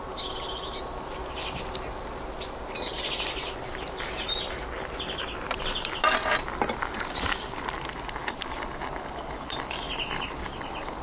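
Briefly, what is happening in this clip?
Steady high insect buzz, like crickets.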